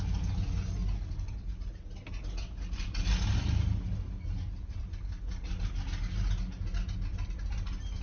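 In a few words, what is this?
truck engine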